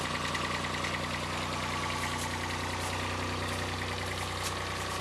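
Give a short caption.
Compact loader's engine running steadily at a constant pitch while its hydraulic arm lifts a wooden box on pallet forks.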